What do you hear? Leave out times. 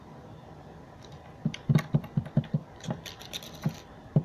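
Slime being squeezed and poked by hand on a tabletop, giving quick runs of small wet clicks and pops.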